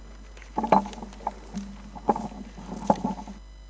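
Bumps and rustling on a live microphone, with three louder knocks, then the background noise cuts off suddenly, leaving a steady electrical hum.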